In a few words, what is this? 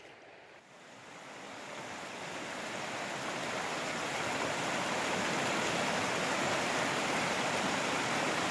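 creek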